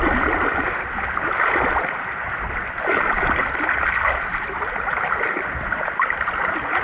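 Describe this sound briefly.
Shallow river water sloshing and lapping as a man wades and a Rottweiler swims alongside him.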